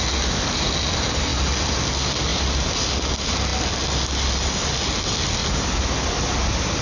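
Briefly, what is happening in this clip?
Shielded metal arc (stick) welding on carbon steel pipe: the electrode arc crackles and sizzles steadily as the bead is laid.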